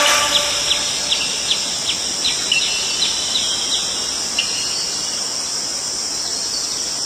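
Insect chirping: short high chirps, about two and a half a second, over a steady high hiss, thinning out and stopping about four and a half seconds in.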